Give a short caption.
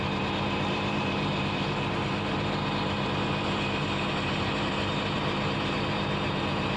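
Motorhome engine idling steadily.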